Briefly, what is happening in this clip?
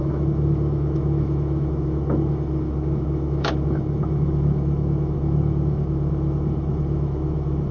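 Car engine idling steadily.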